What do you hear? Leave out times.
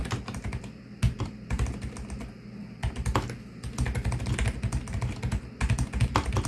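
Fast continuous typing on a Varo V87 mechanical keyboard with Varo Silent White 35 g linear switches, whose built-in dampeners soften each keystroke. The keystrokes come in a dense stream with a few short pauses.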